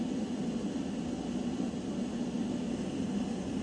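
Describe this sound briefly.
Small electric motor running with a steady drone, switched on just before, during solder removal from the mouse's side-button switch.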